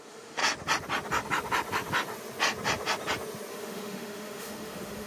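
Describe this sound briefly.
Western honeybees buzzing steadily at an open hive.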